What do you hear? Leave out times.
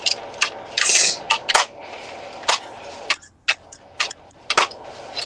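Handling noise from a phone on a ring-light stand being moved and adjusted: about a dozen irregular sharp clicks and knocks with rustling between them.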